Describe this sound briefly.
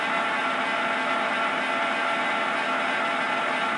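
Barber-Colman 16-16 gear hobber running through its automatic cycle: a steady machine whine with several held tones over the hum of its drive, unbroken and even in level.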